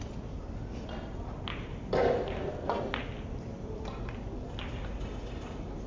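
Sharp clicks and knocks of snooker balls and cue in a large, quiet hall, a handful of separate strikes with the loudest about two seconds in.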